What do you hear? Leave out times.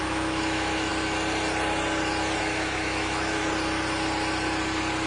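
13-horsepower high-pressure sewer jetter engine running steadily at constant speed, with the hiss of the water jet, as the nozzle is worked into a drain line clogged with hardened grease.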